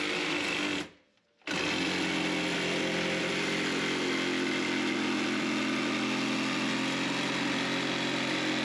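Milwaukee M12 Fuel Hackzall one-handed reciprocating saw running steadily as it cuts into a bathroom vanity top. The sound drops out for about half a second about a second in, then runs on steadily.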